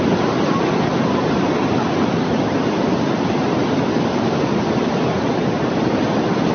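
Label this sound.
river rapids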